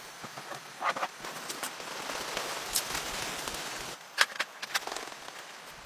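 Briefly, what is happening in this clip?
Camping gear being handled and set up: a scattered series of sharp clicks and knocks from a folding metal table frame and hard plastic storage cases.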